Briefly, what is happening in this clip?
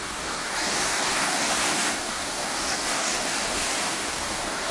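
Ocean surf as a soothing background: a steady wash of waves that swells and eases in two slow surges.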